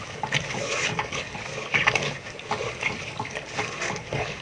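Thick tomato-based lotus stem curry bubbling as a wooden spoon stirs it in a heavy metal pot, with wet squelching and soft, irregular pops.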